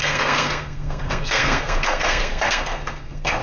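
A steel broadhead and carbon arrow being worked back out through a hole in a 17-gauge steel plate: a run of irregular metal scrapes and clunks, the loudest about a second in.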